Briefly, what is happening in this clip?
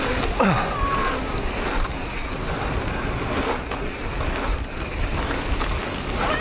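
Mountain bikes ridden fast over a dirt track: tyre rumble under heavy wind noise on the rider-mounted camera's microphone, with several short shouts from the riders scattered through it.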